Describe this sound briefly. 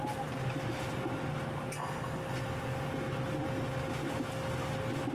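Steady hum of shipboard ventilation and electrical equipment in a warship's fire-control compartment, with a constant whining tone over a low rumble.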